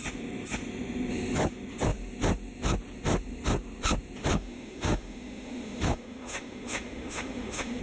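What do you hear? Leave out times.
Cold welding machine pulsing at the torch tip as it lays a weld bead on thin metal.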